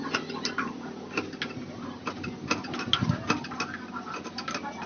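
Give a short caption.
Kitchen knife slicing small green pea eggplants (cemongkak) on a wooden cutting board.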